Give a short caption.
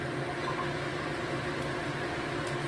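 A saucepan of fish-ball soup boiling on a gas stove, under a steady low hum and hiss; a few faint light clicks.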